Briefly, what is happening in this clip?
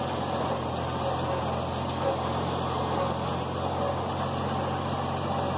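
John Deere 4020 tractor engine running steadily under load while pulling a working John Deere 337 square baler, with a constant mechanical clatter over the engine note.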